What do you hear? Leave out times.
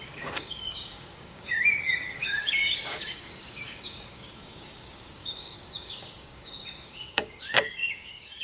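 Songbirds chirping and singing over a crackling, hissing noise.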